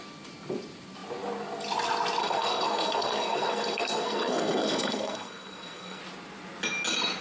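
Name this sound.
hot water pot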